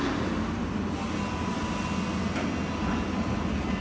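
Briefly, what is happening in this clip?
Excavator engine and hydraulics running steadily while a hydraulic demolition shear bites into and tears the steel tank of a scrap tanker truck. A handful of sharp metallic bangs and creaks of the sheet steel giving way come through the drone.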